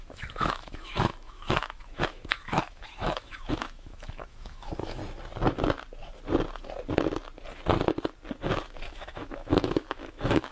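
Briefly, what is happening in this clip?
A person chewing and crunching mouthfuls of crushed sweet ice: a steady run of quick, crisp crunches that goes on without a break.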